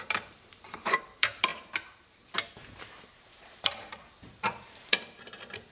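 Wrench clicking and clinking on the steel hold-down clamp nuts of a drill-press V-block fixture as the nuts are snugged down, in a string of irregular sharp metallic clicks.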